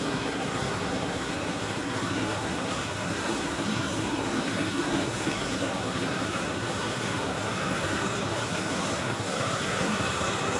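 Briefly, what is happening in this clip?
Small two-stroke engine of a backpack rice-seed blower running steadily while broadcasting seed.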